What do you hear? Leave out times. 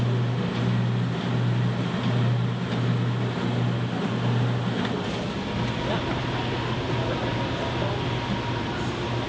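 Grape crusher-destemmer and its must pump running, a loud steady machine hum with a low throb, pushing crushed grapes and juice through the hose.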